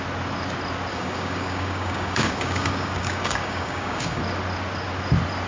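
Deck of tarot cards being handled and shuffled: one sharp snap of the cards about two seconds in, a few lighter clicks after it, then a soft thump near the end as the deck is set down on the cloth. Steady background hiss throughout.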